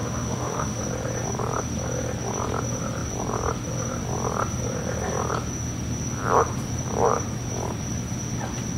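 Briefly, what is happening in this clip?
Night chorus.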